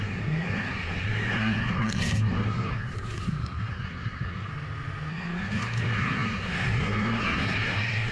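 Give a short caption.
Polaris PRO RMK 800 two-stroke snowmobile engine working through deep powder, its revs rising and falling again and again with the throttle.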